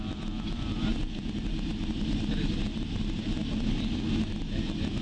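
Jet airliner cabin noise while taxiing: the engines' steady rumble and whine heard from inside the cabin.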